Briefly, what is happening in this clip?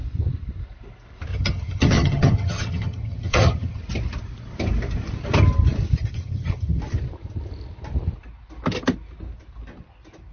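Irregular clunks, knocks and rattles from the cab of a JCB backhoe loader as the seat and cab fittings are handled.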